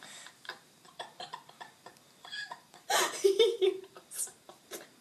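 A woman's laughter in short, breathy gasps, then a baby's brief vocal sound about three seconds in.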